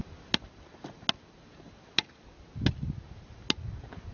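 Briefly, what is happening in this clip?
Beach paddles hitting a tennis ball back and forth in a rally.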